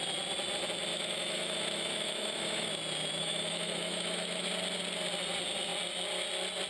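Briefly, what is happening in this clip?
FPV quadcopter's electric motors and propellers whining and buzzing, heard from the camera on the copter itself; the pitch rises and falls as the throttle changes while it manoeuvres.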